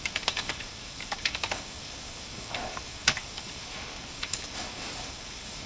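Typing on a computer keyboard: a quick run of keystrokes over the first two seconds, then a few scattered taps, the sharpest about three seconds in.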